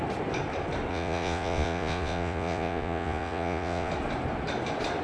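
Steady low rumbling noise with faint, irregular light clicks over it.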